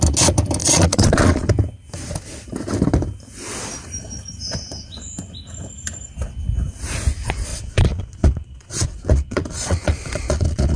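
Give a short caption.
Plastic dash trim being worked loose with a plastic pry tool and hand tools: many irregular clicks, knocks, scrapes and rattles as clips pop and panels and tools move.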